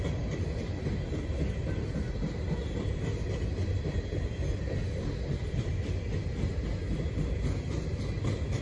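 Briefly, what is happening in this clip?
Freight train cars rolling past on the rails: a steady, loud rumble, with wheels ticking over the rail joints.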